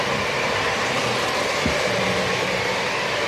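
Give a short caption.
O scale model train running past on three-rail track.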